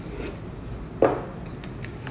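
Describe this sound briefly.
Watch presentation boxes being opened by hand: small taps, clicks and the rub of box surfaces.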